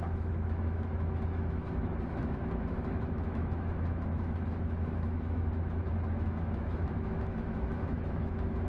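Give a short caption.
Running noise of an ET22 electric freight locomotive heard from the cab: a loud steady low hum with wheel-on-rail noise.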